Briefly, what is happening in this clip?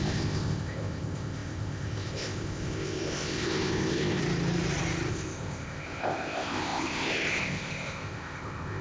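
Road traffic going by: motorbikes and other motor vehicles passing one after another, the sound swelling and fading with each pass.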